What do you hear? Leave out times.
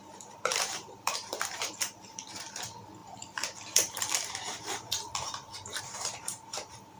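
Close-miked eating sounds: wet chewing and mouth smacks while eating lasagna, with scattered sharp clicks and scrapes of a plastic fork working in an aluminium foil tray.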